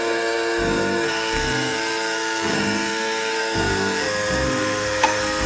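Philips OneBlade 360 trimmer running unloaded on its battery: a steady electric buzz with many overtones, its tone shifting slightly twice. A short click comes about five seconds in.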